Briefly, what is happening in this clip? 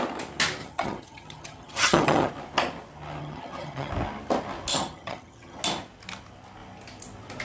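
Infinity Nado plastic-and-metal spinning tops battling in an arena.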